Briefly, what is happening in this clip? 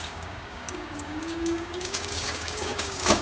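A covered pot simmering on an induction hob, with irregular small clicks and taps, probably from the bubbling and the glass lid.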